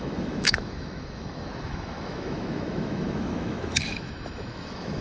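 Brush and twigs scraping and snapping against a body-worn camera: two sharp clicks, about half a second in and about three and a half seconds in, over a steady rushing noise.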